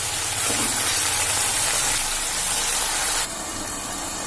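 Chicken masala with a little added water sizzling and hissing in a nonstick frying pan. About three and a half seconds in it drops to a quieter, steadier hiss as the pan simmers covered under its glass lid.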